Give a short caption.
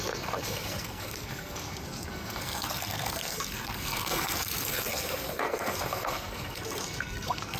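Pool water sloshing and splashing as a plastic toy truck is pushed through it by hand.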